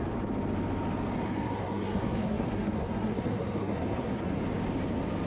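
Helicopter running close by on the ground with its rotor turning, a loud, steady engine and rotor noise.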